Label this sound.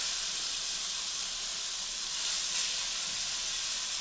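frying chicken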